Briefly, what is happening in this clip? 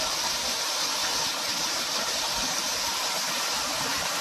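Small waterfall pouring into a rock pool: a steady rush of falling water.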